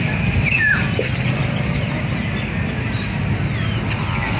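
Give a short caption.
Outdoor garden ambience: scattered short bird chirps and calls, heard all through, over a steady low background rumble.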